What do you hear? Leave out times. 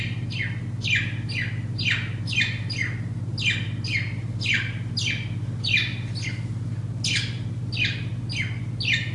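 Budgerigars chattering with irregular chirps and warbles.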